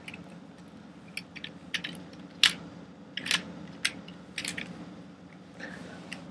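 Lego bricks on a brick-built toy gun clicking and rattling as it is handled, in scattered light clicks, the loudest about two and a half seconds in.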